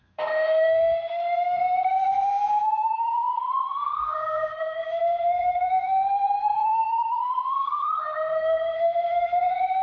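EST Genesis speaker strobes of a voice evacuation fire alarm system sounding the slow whoop evacuation tone: three rising whoops in a row, each about four seconds long.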